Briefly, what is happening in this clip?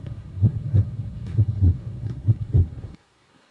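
A telephone rings briefly.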